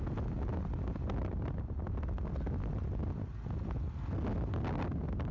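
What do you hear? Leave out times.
Heavy wind buffeting the microphone: a loud, steady low rumble with ragged gusts.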